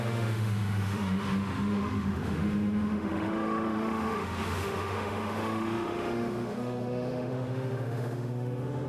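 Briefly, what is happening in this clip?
Historic racing car engines revving hard, the pitch climbing through each gear and dropping sharply at the shifts and lifts, over and over.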